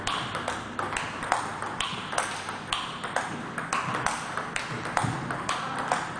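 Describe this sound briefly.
Table tennis rally.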